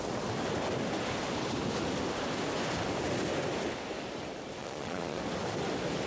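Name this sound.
ocean waves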